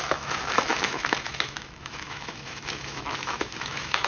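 Plastic bubble wrap crinkling and crackling as it is unwrapped and pulled apart by hand, with scattered sharp crackles.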